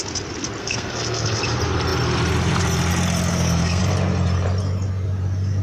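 Low engine hum with a broad rushing noise that swells to its loudest about halfway through and eases off near the end.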